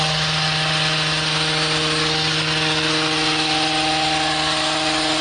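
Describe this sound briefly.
Two-stroke gas hedge trimmer running steadily at full throttle while trimming overgrown shrubs.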